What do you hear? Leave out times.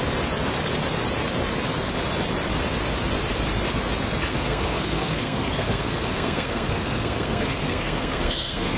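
Heavy monsoon rain pouring steadily onto paving and a waterlogged road, making a dense, even hiss.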